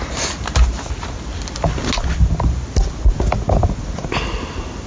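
Handling noise: soft rustles of a fleece blanket and scattered taps and knocks as the camera is moved and repositioned, with two sharper knocks about three seconds in.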